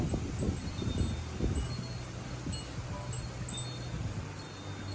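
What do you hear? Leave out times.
Wind chime tinkling in the breeze: scattered short, high pings over a steady low wind rumble.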